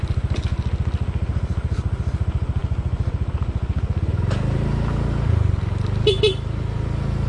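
Small motor-scooter engine running while riding, a fast even low chugging. About four seconds in it smooths into a steadier drone as the revs rise.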